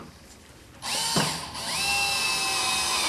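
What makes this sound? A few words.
cordless drill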